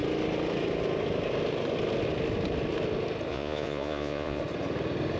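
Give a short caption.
Yamaha scooter's engine running as it rides along slowly, with road and wind noise.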